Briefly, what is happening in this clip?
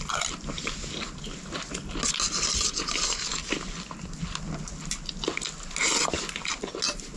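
Close-up eating sounds: chewing and crunching with irregular sharp clicks, a few louder bursts among them.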